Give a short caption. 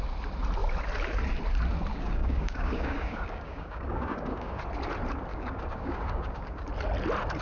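Wind buffeting the microphone in a steady low rumble, with lake water lapping and sloshing around people wading in the shallows.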